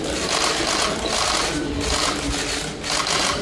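Press cameras' shutters clicking in rapid bursts, about four bursts in four seconds.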